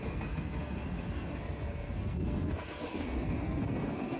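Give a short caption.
Freight cars of a long train rolling past at speed, a loud steady noise of wheels on rail.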